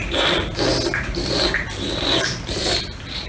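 Olive oil slurped from a tasting cup: a series of short, hissing sucks as air is drawn in through the teeth over the oil in the mouth, the way oil tasters aerate a sample.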